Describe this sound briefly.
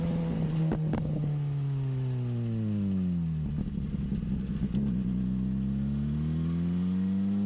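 BMW S1000R's inline-four engine, heard from on the bike as it is ridden.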